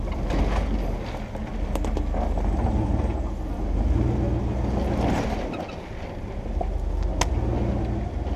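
Jeep Wrangler TJ engine running steadily at low speed while crawling over a rocky trail, with scattered sharp knocks and clunks from the vehicle bouncing over rocks.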